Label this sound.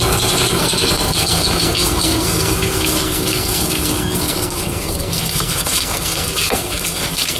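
water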